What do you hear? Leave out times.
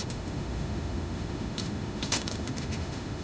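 Light clicks and taps of bent, hammered 14-gauge copper wire pieces being handled and set down on paper over a wooden bench, scattered and irregular.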